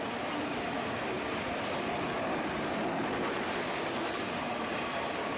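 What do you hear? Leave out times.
Freight train of enclosed autorack cars rolling steadily past at close range: a continuous loud rumble of steel wheels on rail, with a thin, steady, high wheel squeal over it.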